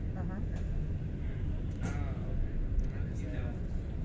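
Steady low rumble of a London double-decker bus in motion, heard from inside the upper deck. Indistinct passenger voices talk over it, loudest about two seconds in.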